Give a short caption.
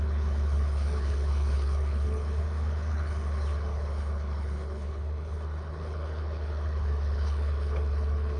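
Caterpillar tracked hydraulic excavator working loose soil, its diesel engine running steadily with a wavering whine over a deep drone.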